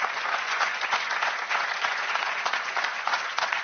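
Large seated audience applauding: many hands clapping in a dense, steady patter.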